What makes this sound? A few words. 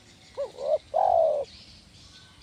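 dove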